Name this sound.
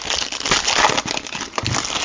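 plastic wrapper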